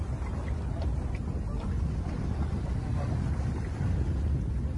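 Wind buffeting the microphone: a steady low rumbling noise throughout, with no distinct events.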